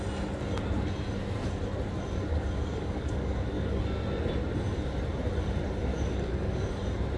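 Steady low rumble of vehicles running, with a constant hum and a few faint clicks.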